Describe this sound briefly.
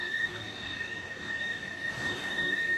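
Freight cars rolling past on a sharp curve, their wheel flanges squealing against the rails in long steady high-pitched tones over the rumble of the wheels.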